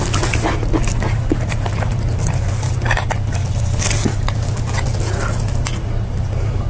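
Close-up wet slurping, lip-smacking and chewing as marrow is sucked out of a roasted beef bone, with scattered clicks and scrapes of a metal knife working inside the bone, over a steady low hum.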